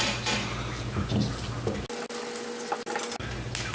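Hand pumps on bottles of two-part epoxy resin and hardener being pressed to dispense into a plastic mixing cup, with faint small clicks and rustles. A single sharper knock comes near the end.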